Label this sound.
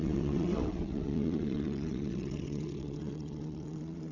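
car engine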